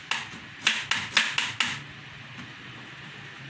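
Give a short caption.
Kitchen knife chopping a carrot on a plastic cutting board.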